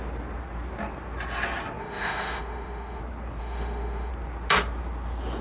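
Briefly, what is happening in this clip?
A small glass espresso cup handled and set down: two sharp clinks.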